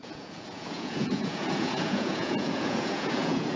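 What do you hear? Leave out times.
Amtrak Lake Shore Limited passenger train passing at speed: a loud rush of wheels on rail with quick clicking over the rail joints.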